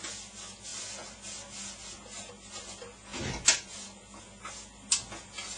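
Damp lint-free cloth rubbing and wiping over the metal inside of a desktop PC case in repeated strokes, with a knock about three and a half seconds in and a sharp click about a second and a half later.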